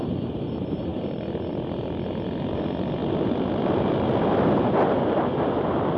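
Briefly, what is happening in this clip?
Yamaha Raptor 700 quad's single-cylinder engine running under way on the road, largely covered by heavy wind rushing over the microphone.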